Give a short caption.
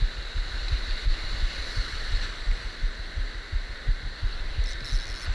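Small waves breaking and foaming around a camera at the waterline.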